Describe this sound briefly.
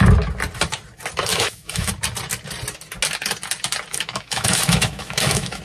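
Kitchen prep at a cutting board: a plastic produce bag crinkling and rustling as an onion is unwrapped.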